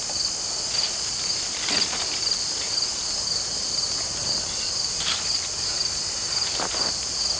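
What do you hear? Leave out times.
A steady, high-pitched insect chorus drones throughout.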